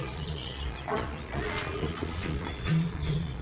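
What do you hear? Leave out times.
Small birds chirping and singing in the surrounding trees, many short high calls over a steady low rumble.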